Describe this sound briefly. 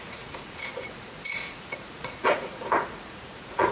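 Small faceted beads clinking against each other and a ceramic dish as fingers pick through them.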